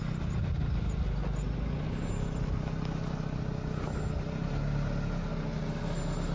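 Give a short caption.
Nissan March's four-cylinder engine running steadily as the car rolls over a rutted mud track.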